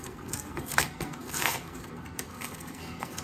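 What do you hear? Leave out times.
Cardboard and plastic packaging of a trading-card box being torn and pulled apart by hand.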